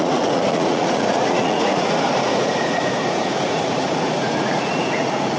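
Steady rushing ambient noise, easing slightly in level, with a few faint high chirps.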